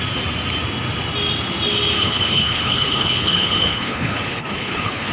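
Steady din of motor traffic, auto-rickshaws and scooters, with thin high whining tones running through the noise.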